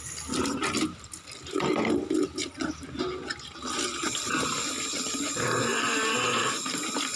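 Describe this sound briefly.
Water running from an outdoor faucet over a plastic chicken waterer as it is rinsed and scrubbed by hand.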